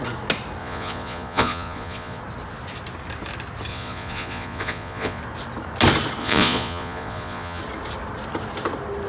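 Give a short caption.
Plastic clicks and knocks from a Toyota Camry upper grille being handled and set into the front bumper cover, its anchors going into the holes. Scattered single clicks.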